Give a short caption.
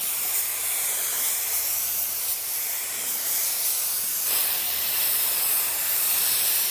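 Gravity-feed compressed-air paint spray gun hissing steadily as it sprays automotive paint onto a panel.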